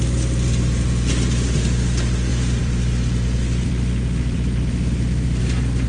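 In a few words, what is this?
flail mulcher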